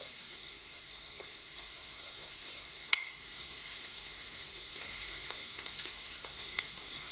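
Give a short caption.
Sliced king oyster mushrooms sizzling as they fry in a pan: a steady hiss.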